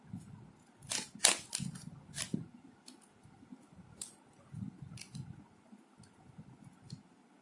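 Sharp plastic clicks and soft rustling as the layers of a Diansheng Shield Cube, a 3x3 shape-mod twisty puzzle, are turned by hand. The clicks come in a quick cluster between about one and two and a half seconds in, then a few more, spaced out.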